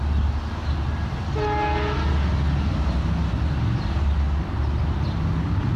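An approaching Long Island Rail Road train sounds one short horn blast about one and a half seconds in. A steady low rumble runs underneath.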